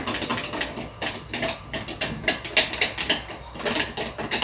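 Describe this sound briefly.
Cake batter being stirred by hand to mix in baking powder, the utensil clicking and scraping against the side of the container in quick, irregular taps.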